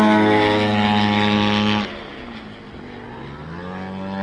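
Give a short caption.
Engine and propeller of a giant-scale Extra 330SC radio-controlled aerobatic plane in flight, the pitch rising and falling with throttle changes and passes.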